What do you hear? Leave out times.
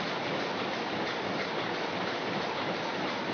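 High-speed bag-on-roll plastic bag making machine running at production speed, a loud steady mechanical clatter.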